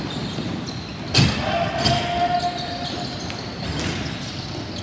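Ball hockey play: sticks and the ball knocking, with one loud sharp bang about one and a half seconds in and a smaller knock just after, then a short held tone.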